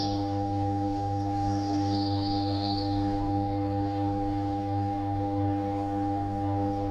Sound effects > Other mechanisms, engines, machines
250607 05h10ish Electrical clauset Albi arret Strasbourg
Subject : Sound of the electricla clauset in Albi near the Strasburg stop. Date YMD : 2025 06 07 (Saturday). Early morning. Time = Location : Albi 81000 Taarn Occitanie France. Hardware : Tascam FR-AV2, Rode NT5 with WS8 windshield. Had a pouch with the recorder, cables up my sleeve and mic in hand. Weather : Grey sky. Little to no wind, comfy temperature. Processing : Trimmed in Audacity. Other edits like filter, denoise etc… In the sound’s metadata. Notes : An early morning sound exploration trip. I heard a traffic light button a few days earlier and wanted to record it in a calmer environment.
2025, 81000, Albi, buzz, buzzing, City, Early, Early-morning, electric, electrical, France, FR-AV2, hand-held, handheld, hum, Mono, morning, NT5, Occitanie, Outdoor, Rode, Saturday, Single-mic-mono, Tarn, Tascam, Urbain, Wind-cover, WS8